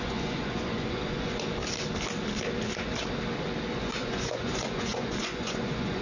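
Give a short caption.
A deck of oracle cards being shuffled by hand.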